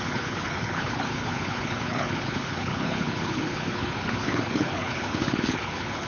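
Motorcycle engines idling together in stopped traffic, a steady low rumble, with voices nearby.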